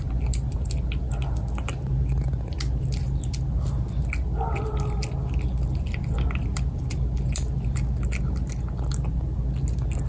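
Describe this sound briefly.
Cat eating wet chicken pâté cat food from a dish: a run of small, sharp wet chewing and licking clicks, over a steady low hum.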